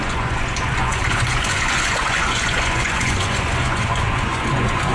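Soaked rice and its water poured from a plastic bowl into a large pot of boiling water: a splashing gush over a bubbling boil, strongest at the start and again about two seconds in.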